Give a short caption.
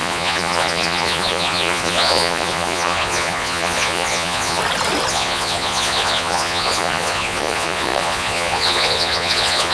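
Water trickling and babbling steadily like a small stream.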